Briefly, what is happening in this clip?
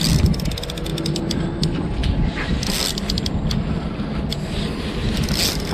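Spinning reel being wound in on a hooked fish, its mechanism clicking in quick runs over a low background rumble.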